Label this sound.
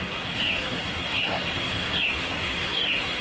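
bird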